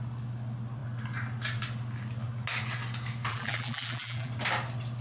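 A few short rustles of clothing being handled, as a corset top is adjusted on the body, over a steady low hum.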